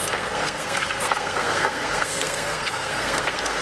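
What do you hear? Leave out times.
Kubota L48 tractor-loader-backhoe's diesel engine running steadily under work.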